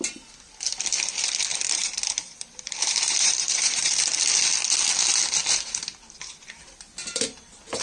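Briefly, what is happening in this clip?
Stainless-steel mixer-grinder jars clinking and knocking as they are handled and set down.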